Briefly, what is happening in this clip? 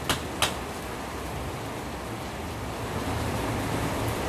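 Steady rain, with three runs of hammer blows on a flat cutting blade driven into a burnt three-phase motor's stator winding.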